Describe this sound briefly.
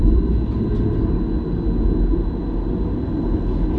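Stadler Variobahn light-rail tram running along its track, heard from inside the front of the tram: a steady rumble of wheels on rails with a faint steady whine over it.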